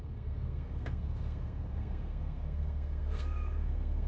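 Steady low drone of a diesel pusher motorhome's engine and generator both running, heard from inside the coach. A faint click comes about a second in, and a brief thin squeak a little past three seconds.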